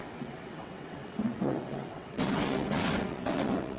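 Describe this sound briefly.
Doosan crawler excavator working in a quarry: a steady diesel engine drone with scattered clanks and knocks.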